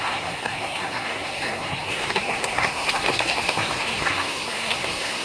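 A semolina puri deep-frying in hot oil in an iron kadai: a steady sizzle full of small crackles, a little louder about halfway through.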